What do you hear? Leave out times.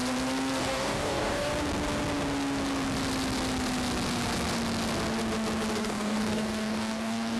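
Racing engine heard onboard at high revs, its pitch sliding down into the bends and climbing again on the exits several times, over steady wind and tyre rush.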